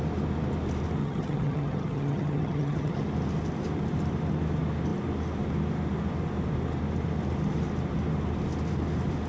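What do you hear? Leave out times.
Airbus A319's jet engines heard from inside the cabin, a steady hum at low taxi power as the airliner taxis out to the runway before its take-off.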